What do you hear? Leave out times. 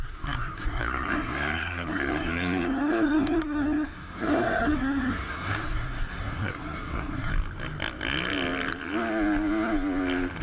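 A 450-class motocross bike's engine, heard from the rider's helmet, revving up and falling back again and again through gear changes and corners.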